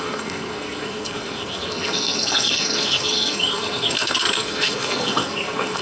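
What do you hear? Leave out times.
Hand ratchet and tools clicking on metal as the pressure-hose fitting is tightened onto a power steering pump. A few clicks come early.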